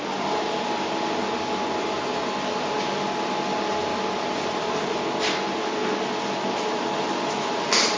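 An electric fan motor spins up over about a second, rising in pitch, then runs steadily with a whirring hum. A few light clicks come near the end.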